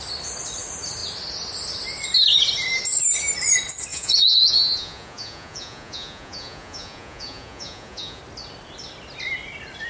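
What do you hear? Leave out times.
Several songbirds singing and calling in woodland.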